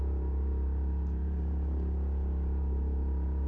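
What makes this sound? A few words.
boat engine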